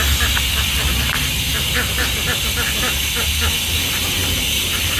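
A flock of domestic ducks quacking in a quick, continuous stream of short calls, with a single sharp click about a second in.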